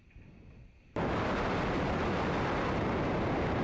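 Loud, steady rushing roar from the rocket in flight, picked up by its onboard camera. It switches on abruptly about a second in, out of a faint rumble, and holds at full level.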